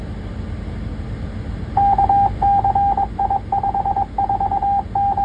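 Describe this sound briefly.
Police radio traffic.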